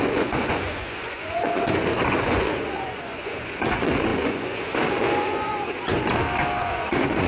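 Aerial fireworks shells bursting: about ten booms and cracks at uneven intervals, several coming in close pairs.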